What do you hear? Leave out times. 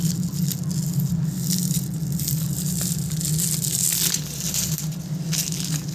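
A steady low hum with irregular crackling and rustling noises over it.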